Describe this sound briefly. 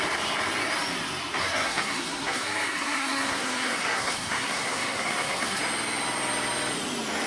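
MAN marine diesel engine running on a test stand.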